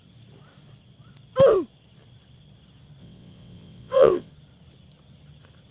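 Two loud, short animal calls, each falling in pitch, about two and a half seconds apart, over a steady high-pitched insect chirring.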